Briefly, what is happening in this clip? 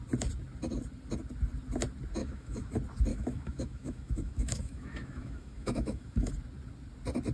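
Kakimori brass dip-pen nib scratching faintly across notebook paper in many short, irregular strokes as letters are written.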